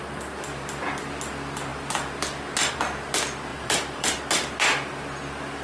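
About ten sharp taps on a pony's held-up front hoof, coming in quick irregular succession from about half a second in and growing louder, with the last and loudest about four and a half seconds in.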